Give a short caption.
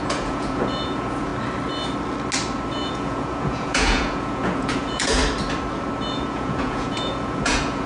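Dog nail clippers cutting through a dog's toenails.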